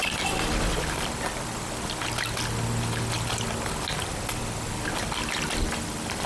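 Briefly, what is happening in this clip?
Red-capped parrot bathing in a shallow bird bath: faint, scattered splashes and drips of water as it dips and fluffs its feathers.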